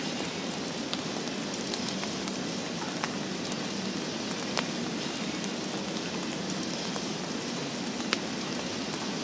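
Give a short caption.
Steady hiss of heavy snowfall, with faint scattered ticks of flakes landing.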